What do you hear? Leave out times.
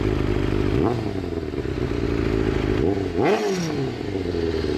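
Kawasaki ZX-6R inline-four sport-bike engine idling steadily through an aftermarket slip-on exhaust.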